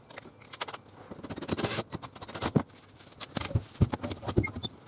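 A small log burner stove being rocked and shifted off its mount: irregular scrapes and knocks of the heavy metal stove against its base.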